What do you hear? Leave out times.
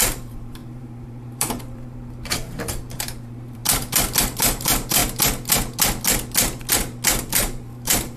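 Royal Award Series 1200 electric typewriter (model SP-8500) being typed on.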